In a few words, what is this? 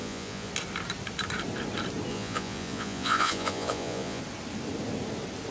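clicks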